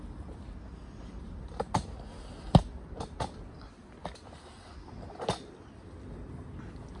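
Several sharp knocks and clicks, irregularly spaced over a few seconds with the loudest about three seconds in, from a hand-pumped hydraulic lift hoisting a BMW M47 diesel engine off the floor onto a hanging scale. A low steady hum lies under them.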